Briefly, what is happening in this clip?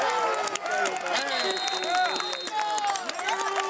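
Football crowd shouting and cheering, many voices overlapping.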